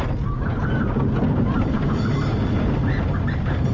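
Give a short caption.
Vekoma junior roller coaster train rolling over the crest of the lift hill and down the first drop.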